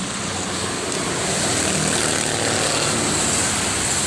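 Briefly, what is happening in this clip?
Road traffic going by.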